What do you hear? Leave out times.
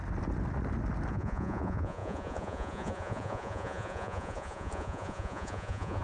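Vehicle driving on a gravel road, heard from inside the cabin.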